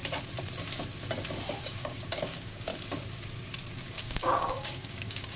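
Rice vermicelli and vegetables sizzling in a nonstick wok as they are stirred and tossed with a plastic spatula, with scattered clicks and scrapes against the pan over a steady low hum. One brief louder sound comes about two-thirds of the way through.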